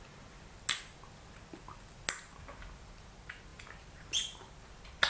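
Wet mouth clicks and lip smacks of someone chewing bagel close to the microphone, four sharp clicks at irregular intervals over a quiet background.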